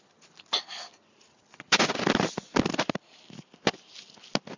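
Handling noise from a handheld camera jostled while a ball is kicked around on grass: a run of sharp pops and knocks, with a loud rustling burst about one and a half seconds in.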